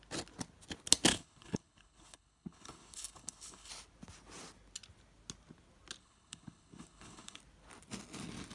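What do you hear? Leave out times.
Snap-off utility knife slitting packing tape and cardboard on a parcel, with paper and tape being peeled and torn away: irregular scraping rasps and sharp clicks.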